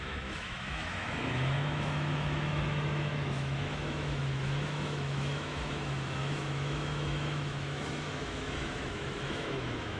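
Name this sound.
engine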